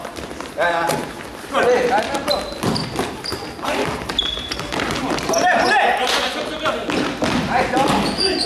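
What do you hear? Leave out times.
A basketball being dribbled on a sports-hall floor during play, with repeated bounces and footfalls, brief high squeaks of shoes on the court, and players calling out.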